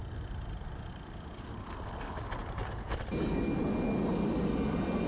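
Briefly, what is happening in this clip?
A train rolling through a road-level railroad crossing.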